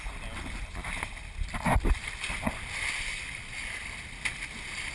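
Water rushing and splashing along the hull of a small sailing proa under way in choppy water. A sharp thump about two seconds in is the loudest sound, with a lighter knock a moment later.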